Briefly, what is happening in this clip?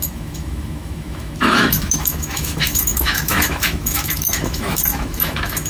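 Small dogs playing on a bed, with scattered light clicks and rustles and short dog vocal sounds.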